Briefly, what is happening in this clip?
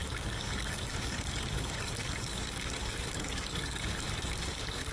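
Water trickling and lapping steadily, over a low rumble.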